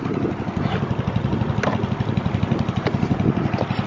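Boat engine running steadily at speed with a fast, even pulse, and a few sharp knocks about a second apart.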